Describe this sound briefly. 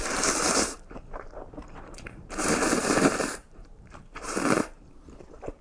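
Close-up mouth sounds of eating: steady chewing and crunchy bites of fried rice with bacon, Spam and kimchi.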